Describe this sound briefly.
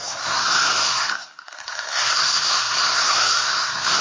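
Plastic toy tractor and trailer pushed along a concrete floor: its plastic wheels and mechanism give a steady rattling whir that breaks off briefly a few times.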